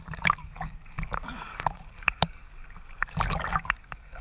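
Choppy sea water splashing and slapping irregularly against an action camera at the surface, with gurgling as the housing dips in and out of the waves.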